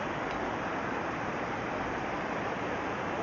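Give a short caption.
Steady rush of water from the Dai Yem waterfall and the river below it, an even, unbroken roar.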